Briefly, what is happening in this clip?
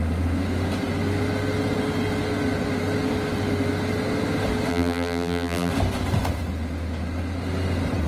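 Peterbilt 320 LNG garbage truck running as it pulls up.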